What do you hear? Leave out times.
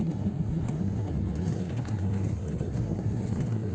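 Inside the cabin of a SpiceJet jet airliner rolling along the runway after touchdown: a steady low rumble of the jet engines and the wheels, with a faint steady hum.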